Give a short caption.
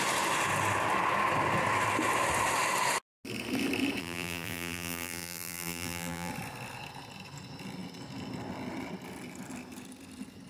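OO gauge model train running along the track, a steady running noise with irregular clicking of wheels over rail joints and points as it passes close.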